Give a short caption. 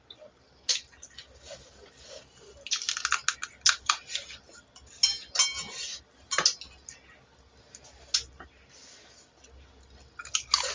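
Close-up chewing and smacking of a mouthful of chicken curry and rice, with irregular clusters of wet clicks and crunches between quieter stretches.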